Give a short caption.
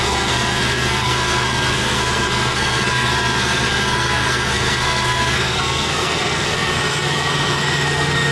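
Caterpillar D8N bulldozer's diesel engine running steadily at low speed.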